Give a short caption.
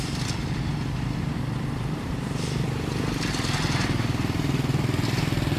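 Dump truck's diesel engine running steadily while its raised bed tips out a load of dirt.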